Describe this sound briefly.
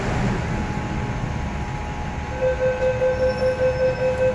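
MTR M-train stopped at a platform, its equipment running with a steady hum.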